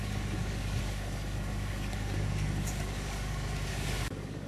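Sailing yacht under way at sea: a steady low engine drone under a rush of wind and water. The sound drops suddenly about four seconds in.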